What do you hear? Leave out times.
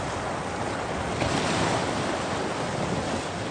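Small sea waves washing in over a pebble beach: a steady rush of surf.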